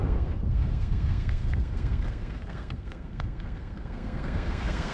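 Wind rushing over the microphone while skiing fast downhill, with skis scraping over wind-crusted snow and a few small clicks. Near the end comes a louder hiss of skis skidding across the snow.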